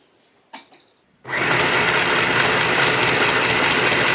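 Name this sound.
sewing machine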